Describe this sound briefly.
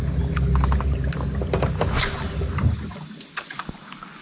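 Electric trolling motor on a small rowboat running with a low rumble and a steady hum.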